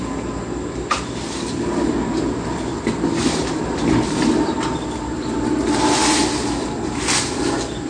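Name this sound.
rake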